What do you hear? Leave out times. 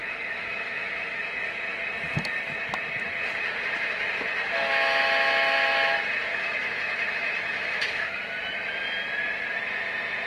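LokSound sound decoders in two Kato SD40-2 model diesel locomotives, playing their EMD prime-mover sound steadily.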